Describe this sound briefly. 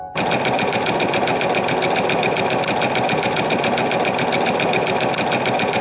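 Electric domestic sewing machine stitching fabric at a steady, rapid even rhythm.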